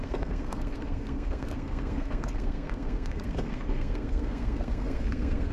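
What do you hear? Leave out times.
Wind rushing over a helmet camera's microphone while a mountain bike, a Giant Trance 29, is ridden along. Under it runs a steady drone, with scattered knocks and rattles from the bike.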